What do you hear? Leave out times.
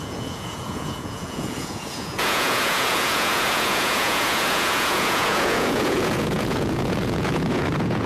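Jet engines of F/A-18 fighters on a carrier flight deck: a loud, steady roar as the jets run at high power and launch, with a high turbine whine that glides up and down in pitch. The roar jumps abruptly louder or quieter several times.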